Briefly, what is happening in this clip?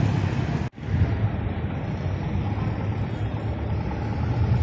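Street traffic.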